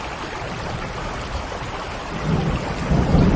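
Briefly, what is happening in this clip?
Steady rain with thunder.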